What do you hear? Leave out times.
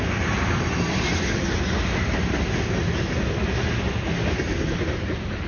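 Freight cars of a trash train rolling past: a steady rumble of steel wheels on rail with a clickety-clack of wheels over rail joints.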